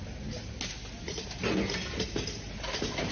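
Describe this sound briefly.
Light sheet-steel scrap parts from dismantled motors and compressors clinking and clattering as they are handled and sorted by hand, a string of irregular metallic knocks.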